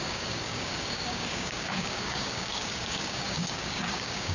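Baby howler monkey's mouth noises: soft, scattered clicks and smacks as it works at solid food, over a steady background hiss with a thin, high, unbroken whine.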